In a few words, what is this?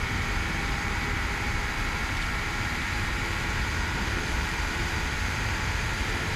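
motorcycle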